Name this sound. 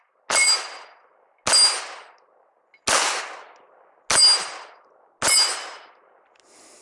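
pistol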